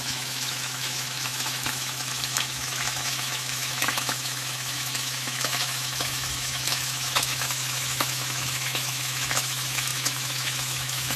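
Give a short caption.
Whole mackerel scad (galunggong) pan-frying in hot oil in a stainless steel pot.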